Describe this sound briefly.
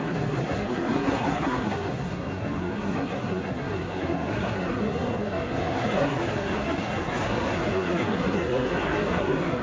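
Canadian Pacific double-stack intermodal well cars rolling past close by: a loud, steady rumble of steel wheels on rail, with occasional clicks from the wheels.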